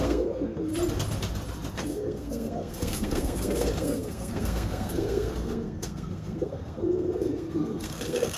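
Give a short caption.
Domestic Satinette fancy pigeons cooing, many birds overlapping in short low coos throughout.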